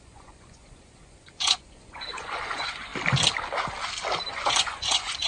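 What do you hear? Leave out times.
A moose wading through shallow water.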